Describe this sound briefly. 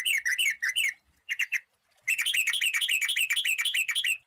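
Yellow-vented bulbul singing.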